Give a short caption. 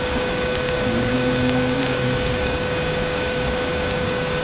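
A steady high-pitched electrical hum, one held tone with fainter overtones, over a light hiss.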